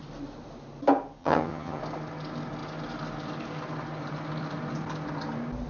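Water poured from an electric kettle into a shaving bowl, a steady splashing stream for about four seconds. A couple of sharp knocks come just before the pour starts.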